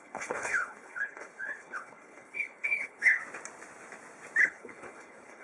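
Five-week-old puppies squeaking and whimpering: about eight short, high-pitched cries, some sliding up or down in pitch, the loudest a little past the middle. A brief rustle and a few light knocks come just before the first cry.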